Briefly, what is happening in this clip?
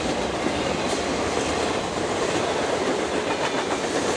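Freight cars of a mixed freight train rolling past close by: a steady loud rumble of steel wheels on rail, with the wheels clicking over the rail joints.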